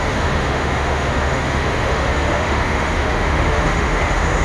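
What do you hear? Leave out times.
Buses' diesel engines running and moving through a busy bus station: a steady, loud rumble of engines and traffic.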